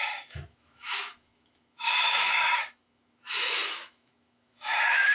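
A karateka's forceful, audible breaths: six sharp breaths each under a second, the last the longest and loudest. This is focus breathing as he readies a palm strike to break a stack of concrete bricks. A brief dull thump comes about half a second in.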